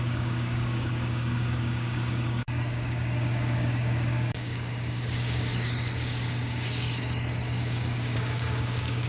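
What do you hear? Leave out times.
Steelhead fillets sizzling as they fry in hot oil in a pan, a steady hiss over a constant low hum.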